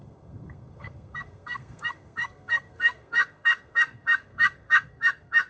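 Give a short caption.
Hen wild turkey yelping: a few scattered yelps.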